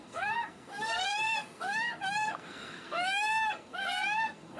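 Juvenile Australian magpies giving their begging screams for food: a rapid run of short, harsh calls, about two a second, each rising and then falling in pitch.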